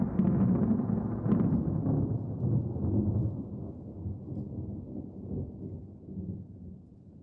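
Thunder: a sudden clap followed by a long, rolling low rumble with some crackle, which slowly fades over several seconds.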